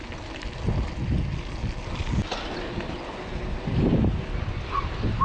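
Wind buffeting the microphone while riding a bicycle, an uneven low rumble that rises and falls in gusts. Near the end there are three short chirps about half a second apart.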